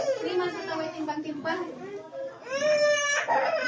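Infant crying during an immunization jab, with one long wail about three seconds in.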